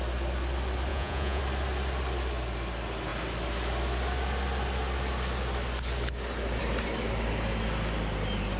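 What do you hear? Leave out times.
A diesel cargo truck's engine running hard as the truck climbs a steep dirt slope under a full load of acacia logs, passing close by.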